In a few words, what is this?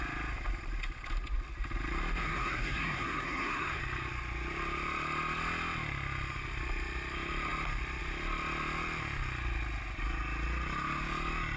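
motorcycle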